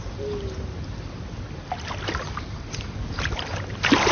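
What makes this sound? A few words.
fish splash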